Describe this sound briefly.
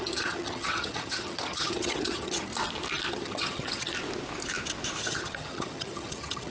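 A Kai Ken dog munching a Purina DentaLife dental chew: irregular crunching bites and clicks of teeth on the chew throughout.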